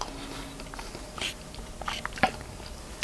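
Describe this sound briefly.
Close-miked chewing of soft macaroni and cheese, with wet mouth sounds and a scattering of short, sharp clicks.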